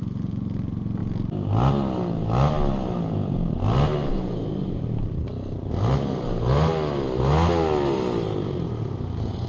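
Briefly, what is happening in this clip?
Kawasaki KLX D-Tracker supermoto's single-cylinder four-stroke engine.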